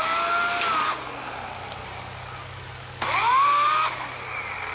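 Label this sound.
chainsaw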